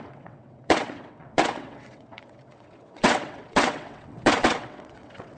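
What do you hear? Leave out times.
Repeated gunshots from a 3-gun competitor: a few spaced shots early on.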